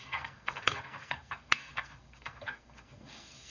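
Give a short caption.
Small plastic clicks, taps and rattles as a plastic HO scale lumber load is handled and set into a plastic model centerbeam flatcar.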